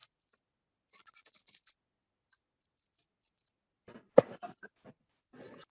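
Clear plastic bag of cake premix crinkling and rustling in short crackly bursts as it is squeezed and shaken to pour the powder into a mixing bowl, with one sharp click about four seconds in.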